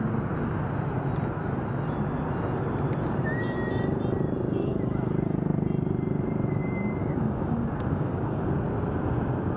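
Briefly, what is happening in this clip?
Steady city traffic noise of scooters, motorbikes and cars, heard from a moving vehicle.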